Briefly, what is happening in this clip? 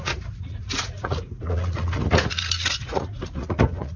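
Clutter being cleared from under a kitchen sink: a white wire rack basket rattling and scraping as it is slid out, with bottles and containers clinking and knocking in a quick run of sharp clatters. A low hum comes and goes underneath.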